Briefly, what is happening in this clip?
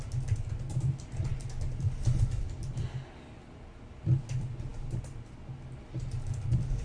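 Typing on a computer keyboard.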